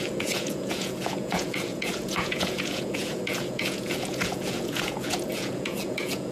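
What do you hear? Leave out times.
A wooden utensil stirring a thick batter of shredded carrot and carrot leaves in a glass bowl. Irregular light clicks and taps come from the utensil knocking against the glass, with a soft wet rubbing of the batter.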